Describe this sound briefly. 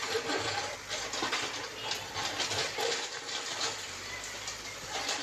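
Caterpillar backhoe loader's bucket knocking down a brick building: bricks and rubble crash and clatter down in frequent irregular impacts over the steady running of the machine's diesel engine.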